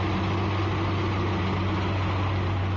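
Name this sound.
combine harvester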